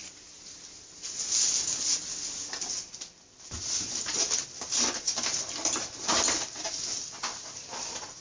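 Cables being rummaged through in a wooden drawer: rustling and clinking, with a few sharp knocks against the drawer through the middle.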